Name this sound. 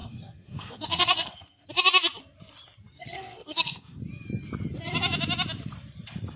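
goat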